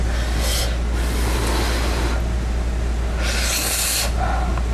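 A person eating a mouthful of creamy pasta: quiet chewing and breathing, with one loud, sharp breath lasting under a second about three and a half seconds in. A steady low hum runs underneath.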